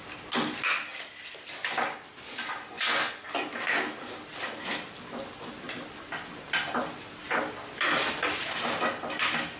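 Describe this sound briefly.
Irregular clicks, taps and knocks from a plastic hoist pendant control and its cable being handled on a steel workbench, a few knocks louder than the rest. A faint steady hum runs underneath.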